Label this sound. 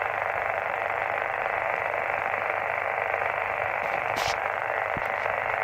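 radio interference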